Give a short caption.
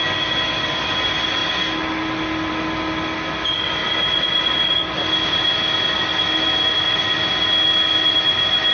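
Mazak CNC lathe turning a crankshaft: the spindle and cut run steadily with a high-pitched whine over machine noise.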